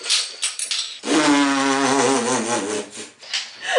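A hard plastic toy capsule being smashed open, a quick run of cracks and clatter in the first second. Then a long, low held note, wavering near its end.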